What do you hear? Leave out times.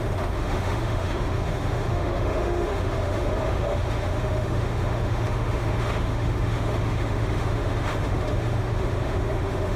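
Duratech HD-10 tub grinder running under load, a steady engine drone mixed with the crackling and knocking of wood and brush being ground in the tub.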